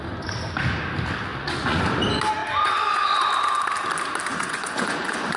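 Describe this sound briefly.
A small crowd shouting and cheering in a sports hall.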